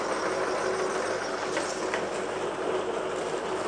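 New electric meat grinder running on its first start, a steady motor hum over grinding noise as meat is fed in. A couple of faint clicks come about two seconds in.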